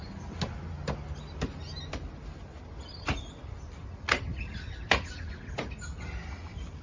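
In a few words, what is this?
tapping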